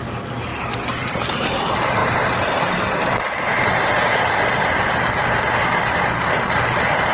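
Brazing torch flame hissing on a copper refrigerant line joint at an air-conditioner condenser's service valve. It grows louder over the first few seconds. A single sharp click comes about three and a half seconds in.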